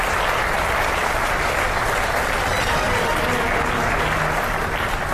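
Studio audience applauding a correct answer on a quiz show.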